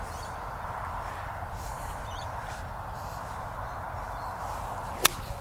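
A lead-weighted Bridgestone blade iron strikes a golf ball once, a single sharp click about five seconds in, over steady background hiss. The ball is struck right in the middle of the blade.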